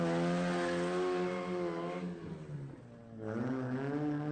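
Fiat 126p with a 1108 cc engine revving hard under acceleration: its pitch climbs at the start and holds high, drops for about a second a little past the halfway point, then climbs again.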